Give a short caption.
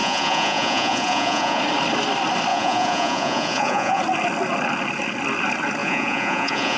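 Racing karts' engines running as they circle the track some way off, a buzzing drone whose pitch wavers up and down as they speed up and slow for the corners.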